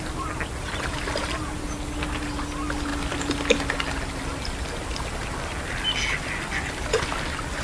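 A flock of white domestic waterfowl calling, with short calls scattered throughout. A steady low hum runs underneath and stops about halfway through.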